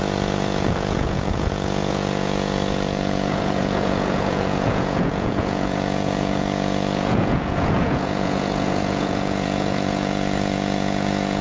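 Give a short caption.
A Honda 50cc four-stroke engine on a motorized bicycle running at a steady pitch under way, with road and wind noise behind it.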